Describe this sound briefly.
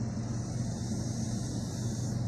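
Chorus of Brood X periodical cicadas.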